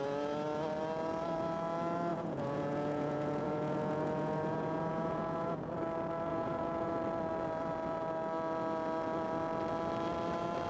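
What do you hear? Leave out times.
Onboard sound of a superkart's 250cc two-stroke engine accelerating hard up through the gears.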